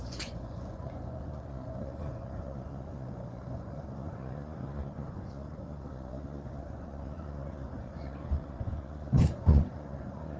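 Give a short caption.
Steady engine and tyre rumble heard from inside a moving car's cabin.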